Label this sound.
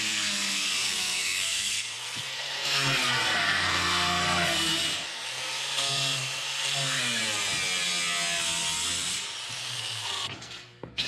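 power tool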